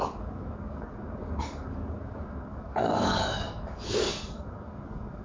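A person's loud, sudden breath out after drinking beer, about three seconds in, followed by a second, weaker breath about a second later.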